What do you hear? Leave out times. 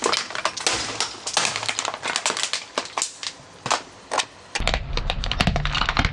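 Hard plastic toy cracking and snapping under a slowly rolling car tyre: a long run of sharp, irregular cracks and crunches as the pieces break apart.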